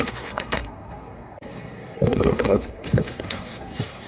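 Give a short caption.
Paper sticker sheets and packaging handled in a cardboard shipping box: short rustles and crinkles.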